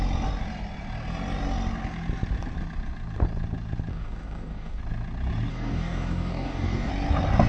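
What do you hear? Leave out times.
Maruti Suzuki Brezza SUV's engine revving hard under load as it climbs a loose dirt slope.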